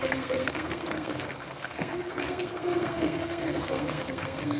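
Pan of tilapia simmering in vinegar sauce, with many small crackles and bubbles, under a louder slowly wavering held tone with a fainter higher one above it.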